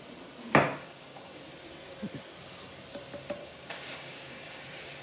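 A steel bowl knocks sharply against a frying pan once, about half a second in, as boiled pasta is tipped into the sauce. A few light clinks and scrapes of bowl and spatula follow.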